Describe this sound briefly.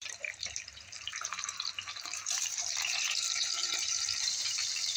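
Eggplant halves frying in hot oil in a nonstick pan: a steady sizzle full of small crackles and pops.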